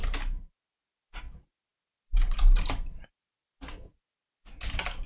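Typing on a computer keyboard in about five short bursts separated by brief silences, as a line of text is keyed in.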